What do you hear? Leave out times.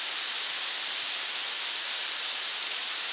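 Steady rainfall: an even hiss of rain with scattered individual drops ticking through it.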